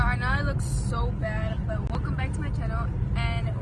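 A woman talking over the steady low rumble of a car's engine and road noise inside the cabin.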